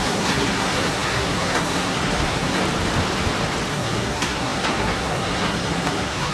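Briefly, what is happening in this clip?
Gentle rain falling with a steady, even patter.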